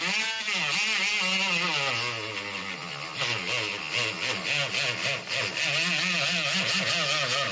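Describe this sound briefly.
Harbor Freight Drill Master mini rotary tool cutting a plastic sheet with a cutting wheel: a grinding rasp over a motor whine whose pitch keeps sagging and recovering as it bogs down under the load, a sign of a weak, underpowered motor.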